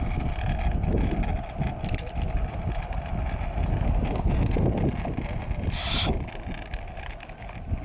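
Zipline trolley running fast down the steel cable, with a steady hum under heavy wind buffeting on the microphone. A brief hiss comes about six seconds in.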